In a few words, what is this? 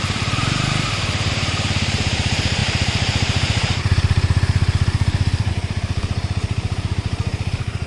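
motorcycle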